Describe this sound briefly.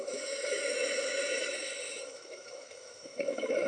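A scuba diver breathing through a regulator underwater, about five slow breaths: each inhale is a short hiss, and each exhale is a longer burst of bubbling from the exhaust.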